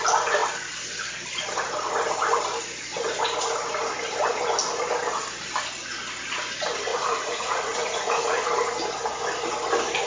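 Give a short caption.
Water running from a tap, with many short swishing strokes of a razor being drawn upward over stubble and rinsed.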